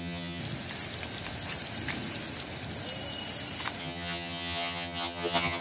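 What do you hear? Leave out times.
Insects droning in a steady, high, continuous buzz.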